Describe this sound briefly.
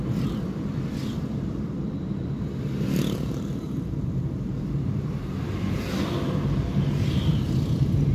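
Steady low rumble of engine and tyre noise inside a moving car's cabin.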